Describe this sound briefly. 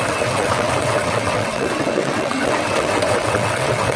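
Electric hand mixer running steadily, its beaters whipping a thick white mixture in a plastic bowl.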